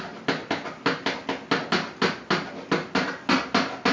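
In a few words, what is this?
knocking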